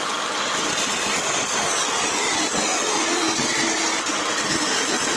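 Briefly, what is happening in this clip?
Vertical bandsaw running with its blade cutting thin 0.063-inch aluminum sheet, a steady whirring grind as the sheet is fed along the marked lines.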